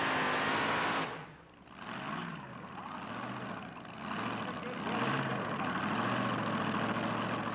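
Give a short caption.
Open-class pulling tractor's engine running at high revs under full load.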